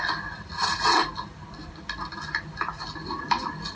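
Short rubbing and scraping noises with a few light clicks, a little louder about a second in.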